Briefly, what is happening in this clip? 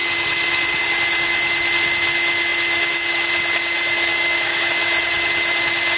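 Genesis cordless drill running steadily with a diamond core bit grinding into a glass bottle, cooled by a trickle of hose water; a constant motor whine.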